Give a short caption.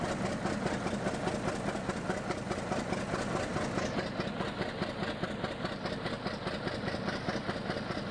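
1925 American LaFrance Type 75 fire engine's six-cylinder engine running steadily under load, with a rapid even firing beat as it drives the pump drafting water.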